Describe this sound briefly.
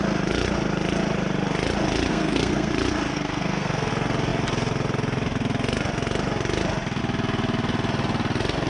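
Mini bike's small engine running under throttle, its pitch rising and falling as the throttle is worked.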